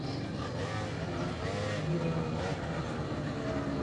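Small motor scooter running as it rides slowly up close, with faint voices in the background.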